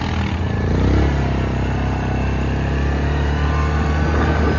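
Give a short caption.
ATV engine on a Yamaha Grizzly 700 quad, heard from the handlebars, revving up and easing off under throttle as it drives across rough ground, with wind and rushing noise over the microphone.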